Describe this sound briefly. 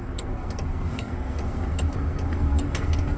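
Turn-signal indicator ticking steadily and evenly inside the cabin of a Waymo Jaguar I-Pace electric car, over a low rumble of tyre and road noise as it drives.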